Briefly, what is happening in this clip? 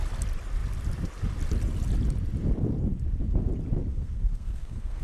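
Wind buffeting the microphone in gusts, a heavy low rumble, over small sea waves washing against shoreline rocks.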